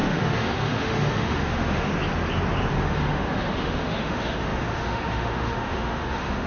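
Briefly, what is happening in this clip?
Outdoor background of small birds chirping over a steady low hum like distant traffic.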